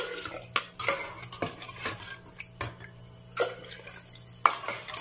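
A cup scooping milky ice-cream base out of a metal bowl and pouring it into a blender jar: scraping and sloshing with scattered clinks and knocks of the cup against the bowl, the sharpest about four and a half seconds in.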